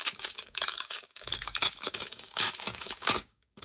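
The wrapper of a Panini Prizm bonus card pack being torn open and crinkled by hand, in uneven bursts of tearing and rustling that stop about three and a half seconds in.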